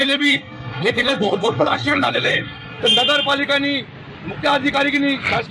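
A man speaking loudly and forcefully in short bursts, with the steady noise of road traffic behind him.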